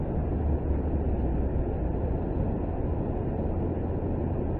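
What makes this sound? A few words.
vehicle engine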